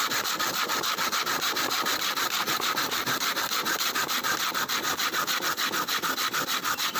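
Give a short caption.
Hand saw cutting through a wooden plank. After a few faint clicks.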